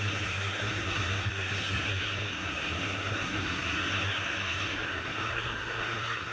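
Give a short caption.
Gyroplane engine and propeller running steadily in flight, recorded on board.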